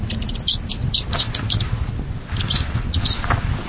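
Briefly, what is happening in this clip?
A mouse squeaking in quick runs of short, high chirps, several bursts of them, over a faint steady low background.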